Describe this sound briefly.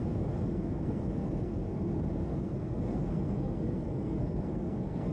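Steady cabin noise inside a Boeing 737-500 in flight: the low, even drone of its CFM56-3 turbofan engines and the airflow over the fuselage, heard from a window seat over the wing.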